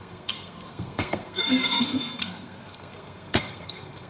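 Close-up eating sounds of a person chewing a mouthful of fried fish and rice, with a crackly, smacking stretch about one and a half seconds in. A few sharp clicks and clinks against the plate are heard, the loudest near the end.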